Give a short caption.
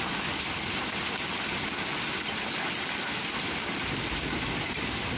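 Hail and rain falling: a steady hiss of rain with many sharp, irregular ticks of hailstones striking.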